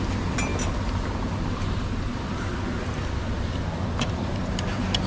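Steady low hum of street traffic, with a few light clinks of a metal spoon and fork against crockery about half a second in and several more near the end.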